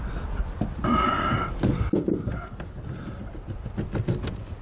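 Pliers working at a rubber fuel line and its clamp on a plastic boat gas tank: scattered small clicks and scrapes, with a short squeak about a second in and two brief low grunt-like sounds a little after two seconds.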